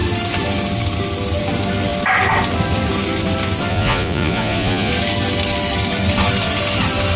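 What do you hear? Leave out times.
A sausage, rice and tomato stir-fry sizzling in a frying pan as it is stirred and turned with a spatula, which scrapes and taps against the pan.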